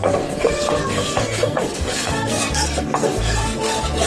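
Wire whisk beating béchamel sauce in a nonstick pot: quick, repeated strokes of the wires scraping and clicking against the pot. Milk is being whisked into a butter-and-flour roux as it thickens.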